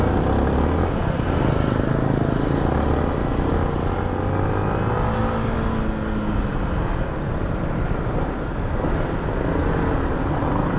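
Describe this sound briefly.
Motorcycle engine running under way with traffic noise around it.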